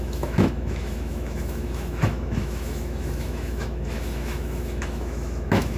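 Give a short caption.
Clear plastic mixing bowl knocking and tapping against a wooden table, and a spoon against its side, as playdough is mixed and kneaded by hand: about eight sharp knocks at irregular intervals over a steady low hum.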